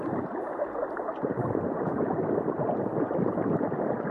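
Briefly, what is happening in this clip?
Water bubbling and gurgling continuously, a dense crackling noise with nothing in the upper range.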